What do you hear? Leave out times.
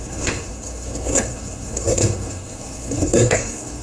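Chopped food frying in a pan on an electric coil stove: a faint steady sizzle with scattered crackles and pops.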